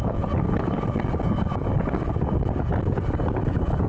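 Steady, loud rumble of a moving vehicle, with wind buffeting the microphone.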